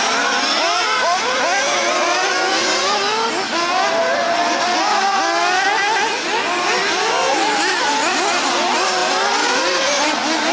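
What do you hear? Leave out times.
Several 1:8 scale nitro off-road RC buggies racing together, their small two-stroke glow-fuel engines whining and revving up and down. Many high engine notes overlap, rising and falling constantly as the cars accelerate and brake.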